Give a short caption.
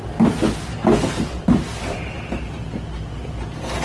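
Cardboard boxes and packaging being handled and opened: scattered knocks and clicks.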